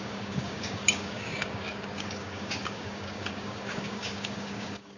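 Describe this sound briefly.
Light metallic clinks and taps of a diesel engine's piston and cylinder liner being handled and fitted together, over a steady low hum.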